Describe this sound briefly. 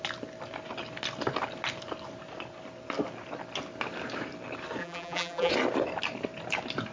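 Close-miked mukbang eating sounds: chewing, lip smacks and meat being pulled apart by hand, a continual string of short wet clicks and smacks. A faint steady hum runs underneath.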